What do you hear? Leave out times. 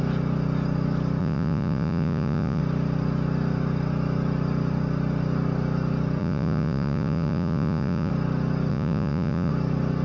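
Mini excavator's engine running steadily at a constant speed, a level even hum with no change in pitch.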